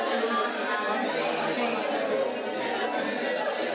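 Audience chatter: many people talking over one another at once, a continuous murmur of voices with no single speaker standing out.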